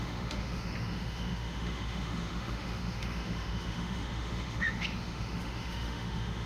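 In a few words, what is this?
budgerigar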